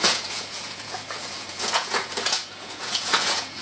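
Plastic grocery bag and food packaging rustling and crinkling in irregular short bursts as items are handled and taken out, over a steady low hum.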